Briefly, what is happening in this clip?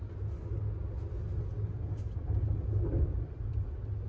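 Sunrise Express sleeper train running, heard inside the compartment as a steady low rumble, with a single sharp click and a little later a brief louder bump.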